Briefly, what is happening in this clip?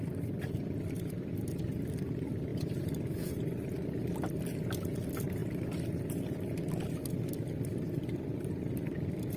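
A steady low rumble on a small outrigger fishing boat, with scattered light clicks and scrapes as a longline is hauled in by hand over the side.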